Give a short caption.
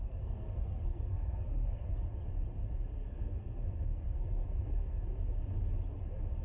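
Passenger train running at speed, heard from inside the carriage as a steady low rumble.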